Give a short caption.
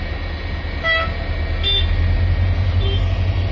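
Diesel engine of a Colmar gantry track-laying machine running steadily with a low rumble.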